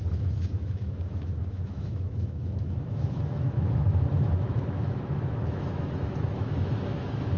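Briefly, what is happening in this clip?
Road and engine noise of a moving car heard from inside the cabin, a steady low rumble that gradually grows louder.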